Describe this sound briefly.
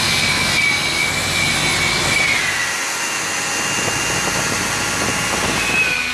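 Electric angle grinder working a steel pipe end.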